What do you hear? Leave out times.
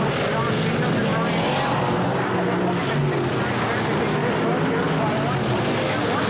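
Several dirt-track stock cars racing around the oval, their engines running hard, with pitch rising and falling as cars accelerate and pass.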